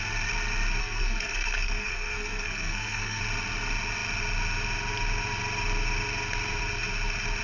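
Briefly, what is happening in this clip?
Race car's engine heard from inside the cockpit, running steadily at low revs.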